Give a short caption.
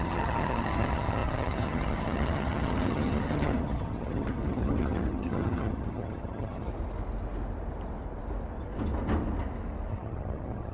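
Boeing 737's CFM56 turbofan engines at takeoff thrust during the takeoff roll.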